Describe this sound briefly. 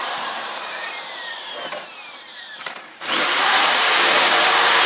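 Corded electric drill boring into a wooden board.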